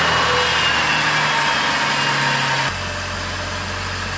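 Chevrolet Trailblazer's straight-six engine idling just after its first start following a rebuilt transmission install. About three seconds in the idle settles to a slightly lower, steady pitch, and a faint whine over it stops.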